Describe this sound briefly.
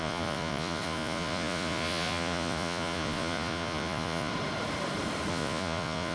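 Citizen Cincom L320 sliding-head CNC lathe running as it machines brass, a steady mechanical whir and hiss.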